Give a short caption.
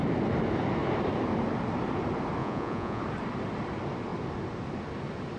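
McDonnell Douglas MD-11F freighter's three jet engines at takeoff thrust as it lifts off and climbs away.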